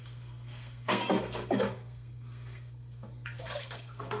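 Water splashing and sloshing in an electrolysis tank as a cast iron pan is lifted out of it. The loudest splashes come about half a second in, with softer sloshing and dripping near the end, all over a steady low hum.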